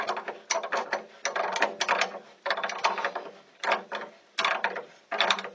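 Grips tightening a new sacrificial anode into the top of a steel hot-water cylinder: rapid runs of sharp metallic clicks, coming in bursts with short pauses between strokes.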